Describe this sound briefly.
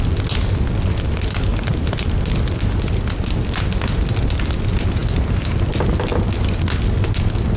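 Wood fire crackling in a fireplace: scattered sharp pops and snaps over a steady low rumble.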